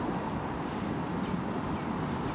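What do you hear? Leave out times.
Steady road and traffic noise from city cycling, heard from a GoPro on a moving bicycle.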